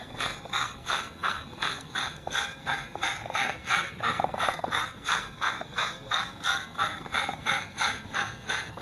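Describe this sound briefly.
00 gauge model train running along its track.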